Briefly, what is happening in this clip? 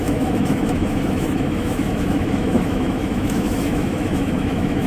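Steady low background noise with no speech, such as room hum or distant traffic.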